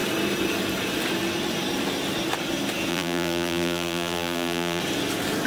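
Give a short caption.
Sesame washing machine running: water and washed sesame seeds pour in a steady stream from its steel discharge spout into a stainless-steel bin, over a steady low machine hum.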